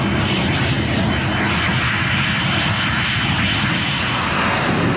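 Aircraft engine running: a steady rushing drone with a low hum beneath it.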